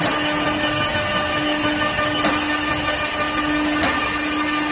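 CNC wood lathe running steadily, its spindle motor humming as the cutter turns a wooden cue-stick blank, with a few faint sharp ticks.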